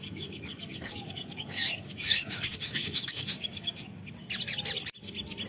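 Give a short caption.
Male olive-backed sunbird (kolibri sogon) singing: repeated bursts of high, rapid chirps.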